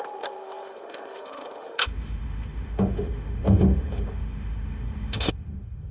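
Hand tools working on battery cable terminals: faint clicks and small metal clinks over a low steady hum, then, about two seconds in, a low rumbling handling noise with a few louder knocks as the wrenches work the connections.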